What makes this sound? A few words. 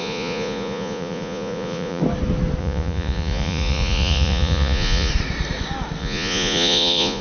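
electric ducted fan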